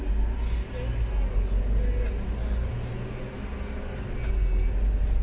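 Steady low rumble of a vehicle's engine and tyres, heard from inside the cab while it drives along in traffic.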